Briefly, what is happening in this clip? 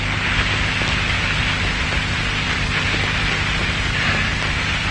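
Steady hiss with a low hum underneath, even throughout: the background noise of an old film soundtrack.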